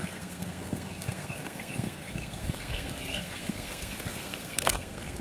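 Soft hoofbeats of a ridden horse, a buckskin gelding, moving over sand arena footing.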